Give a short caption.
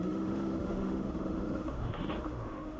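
Dual-sport motorcycle engine ridden at low revs, its pitch rising and falling with the throttle.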